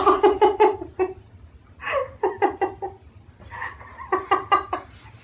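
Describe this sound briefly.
A fit of laughter in four bouts of rapid, high-pitched ha-ha pulses, breaking up a read-aloud line.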